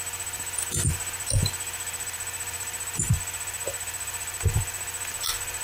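A few faint computer keyboard keystrokes, about six clicks spaced irregularly, several heard as quick press-and-release pairs.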